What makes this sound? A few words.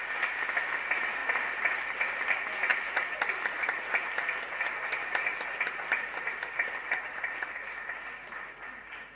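applause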